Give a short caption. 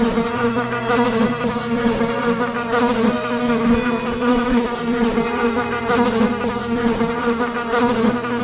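A flying insect buzzing, one continuous buzz with a slightly wavering pitch.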